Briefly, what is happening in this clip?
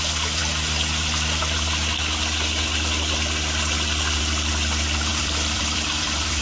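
Koi pond waterfall splashing steadily into the pond.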